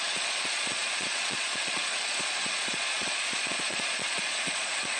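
Star SR20 sliding-head CNC lathe running while machining a brass banjo fitting: a steady high hiss with many irregular soft low taps.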